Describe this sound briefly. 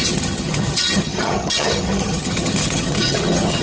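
Stick (arc) welding on mild-steel angle iron and sheet.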